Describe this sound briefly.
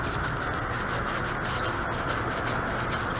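Paintbrush bristles scrubbing over ribbed vinyl window trim as a stain remover is worked in: a continuous fast scratching, over a steady background drone.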